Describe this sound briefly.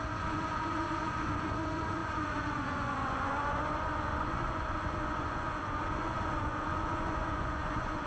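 Drone motors and propellers whining steadily, heard from the drone's onboard camera as several steady tones together.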